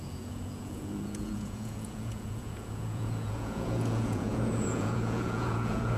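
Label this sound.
car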